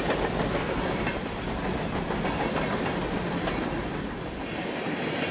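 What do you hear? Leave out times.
Steam locomotive 6988's whistle blowing three blasts, long, short and long.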